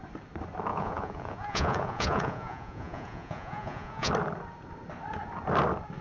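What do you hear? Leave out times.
Paintball marker shots.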